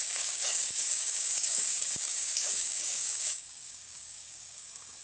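Chunks of turtle meat frying in hot oil with browned onions in a steel kadai: a loud sizzle with a few clicks and scrapes of the steel spatula. About three and a half seconds in, the sizzle drops suddenly to a much quieter hiss.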